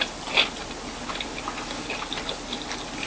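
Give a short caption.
A person chewing food quietly, with a few faint short clicks scattered through.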